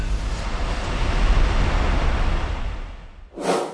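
A loud, noisy rumble with a heavy low end that fades away over about three seconds, then a short, sharp burst of noise near the end.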